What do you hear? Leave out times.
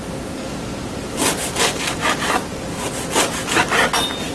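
Chef's knife sawing through a crusty baguette on a plastic cutting board.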